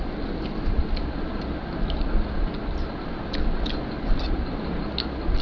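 Two people eating spicy instant ramen noodles: chewing at close range, with scattered short clicks.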